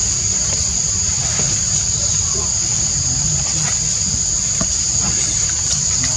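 Steady high-pitched insect chorus, like crickets or cicadas, droning without a break over a low background rumble.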